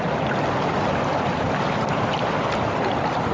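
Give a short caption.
Steady wash of lake water lapping and gurgling at the shoreline, with small splashes and ticks scattered through it.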